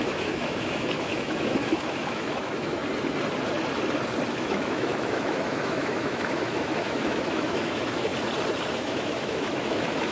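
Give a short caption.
Rocky mountain stream rushing steadily, water pouring over boulders in a small cascade into a pool.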